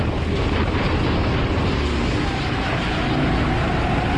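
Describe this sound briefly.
Honda GX270 single-cylinder four-stroke engine of a racing go-kart running hard, its pitch rising as it accelerates and dropping as the driver lifts for corners, over and over.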